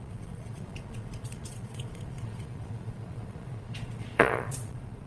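A spice shaker being shaken over a food processor bowl, with a string of small ticks and rattles, then one louder knock about four seconds in. A steady low hum runs underneath.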